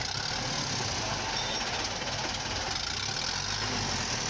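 Four-cylinder diesel engine of a FIAT 640 tractor running steadily, the tractor stuck in deep mud and working to pull free.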